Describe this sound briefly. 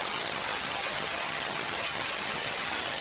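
Tsunami floodwater rushing through a town street with a loud, steady roar of water and floating debris. Over it a warning siren holds one steady tone.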